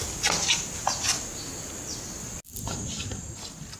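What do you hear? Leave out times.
Steady high-pitched insect drone from the riverside vegetation.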